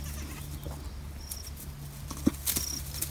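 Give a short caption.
Nigerian Dwarf goats bleating.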